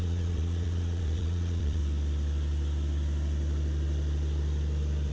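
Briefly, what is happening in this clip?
Steady, deep hum of an idling diesel train engine, running unchanged throughout.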